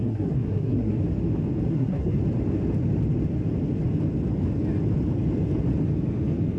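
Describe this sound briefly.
Cabin noise of a Boeing 737-800 at takeoff thrust: the CFM56-7B turbofans give a loud, steady low noise through the takeoff roll and lift-off.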